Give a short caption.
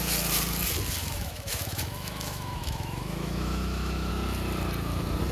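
Motorcycle engine running as the bike rides along, its pitch rising and falling gently with the throttle.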